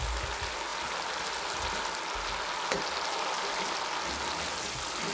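Masala gravy and chicken pieces sizzling steadily in oil in a wok on a high gas flame. The water has cooked off and the oil has separated, so the spices are now frying. There is a single light tap about two and a half seconds in.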